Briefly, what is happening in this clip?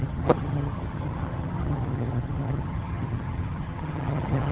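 Street traffic ambience: a steady low rumble of cars.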